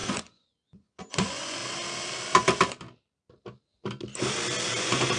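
Cordless drill-driver spinning out the TV main board's mounting screws in three short runs, each ending in a quick series of clicks.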